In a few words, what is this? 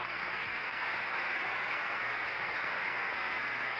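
applause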